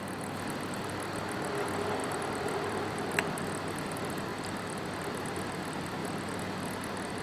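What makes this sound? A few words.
mouse click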